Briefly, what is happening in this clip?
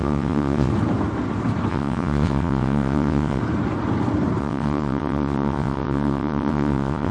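Steady rumble of a moving car heard from inside the cabin: tyres rolling on the pavement with the engine running.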